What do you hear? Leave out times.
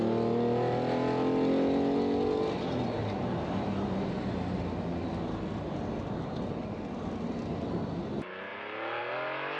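1991 Lamborghini Diablo's V12 accelerating hard, heard from inside the cabin.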